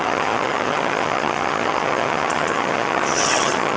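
River water rushing steadily past, a constant even hiss, with a short higher hiss about three and a half seconds in.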